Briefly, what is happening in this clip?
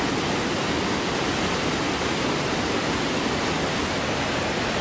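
Waterfall cascades on a mountain stream: white water tumbling over mossy boulders, a steady, loud rush of water.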